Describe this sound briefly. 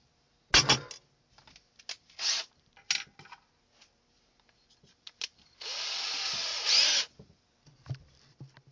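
Power drill drilling through a plug in several separate runs.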